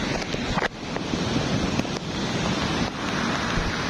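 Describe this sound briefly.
Lahar from Mount Semeru, a volcanic mudflow of water, sand and debris, rushing down the river channel as a dense, steady noise of churning water.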